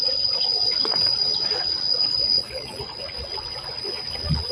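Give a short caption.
Water trickling and splashing down the tiers of a stone garden fountain. A steady high insect drone runs over it.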